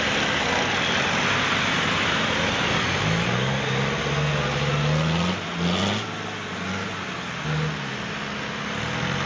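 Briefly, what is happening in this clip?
Engines of off-road trial buggies and modified 4x4s revving under load as they claw up a steep dirt bank.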